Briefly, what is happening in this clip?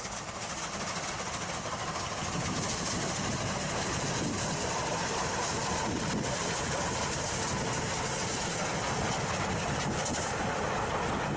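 Double-headed steam train, led by rebuilt Bulleid West Country Pacific No. 34046 'Braunton', working hard as it approaches and passes.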